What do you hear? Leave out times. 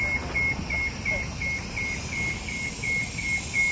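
Scissor lift's descent alarm beeping as the platform lowers.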